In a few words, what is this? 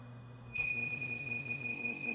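inverter alarm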